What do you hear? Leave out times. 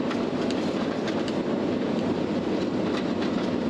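Cab interior of a Mercedes-Benz Actros SLT heavy-haulage truck on the move: a steady engine drone mixed with road and tyre noise, with scattered light clicks and rattles from the cab.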